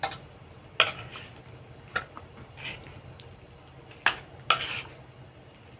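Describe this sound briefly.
A metal spoon clinking and scraping against a plate while food is scooped up, about eight sharp, irregularly spaced clinks.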